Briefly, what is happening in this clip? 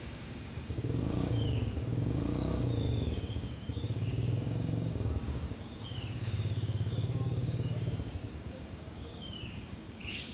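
Forest ambience.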